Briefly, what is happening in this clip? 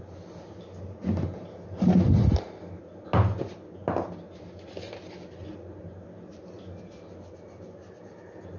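A handful of short knocks and clunks from kitchen handling.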